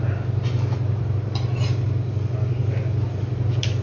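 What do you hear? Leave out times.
A metal spoon clinking against a steel bowl a few times.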